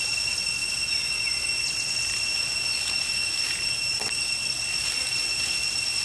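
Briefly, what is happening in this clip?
Steady, high-pitched drone of insects holding two unchanging tones.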